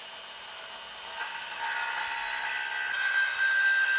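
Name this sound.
band saw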